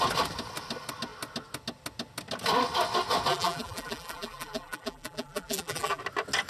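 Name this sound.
car starter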